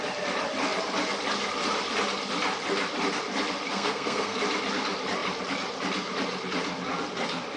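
Dog-powered roller-bed treadmill running fast under a dog: its belt and rows of rollers make a steady, loud rolling rattle, with rapid ticking from paw strikes and turning rollers.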